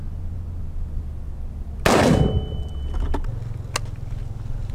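A single rifle shot about two seconds in, followed by a short ringing tone that fades within about half a second.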